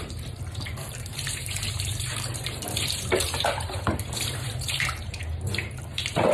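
Water poured from a plastic dipper over a puppy being bathed, splashing onto the floor, with the dipper scooped again from a plastic bucket in between. A short, louder noise comes near the end.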